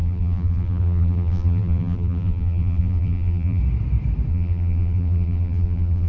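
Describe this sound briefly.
Steady low rumble inside the cabin of a Shinkansen bullet train running at speed, with a faint high whine above it.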